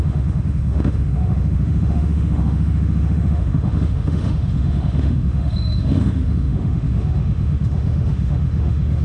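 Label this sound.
motorcycle engine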